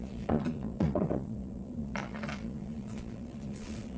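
A few short clicks and knocks of handling, loudest about a second in, with another near the end, over a steady low hum.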